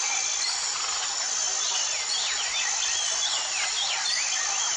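Nature ambience: a steady high insect drone like crickets, with birds chirping in quick rising and falling calls from about two seconds in.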